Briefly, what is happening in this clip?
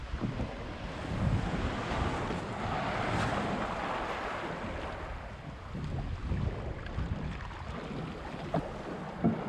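Sea waves washing onto the beach with wind buffeting the microphone.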